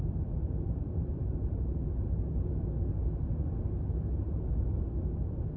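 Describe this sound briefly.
Steady low rumble of a car cruising through a long motorway tunnel, heard from inside the cabin: tyre and road noise with the engine, even and unchanging.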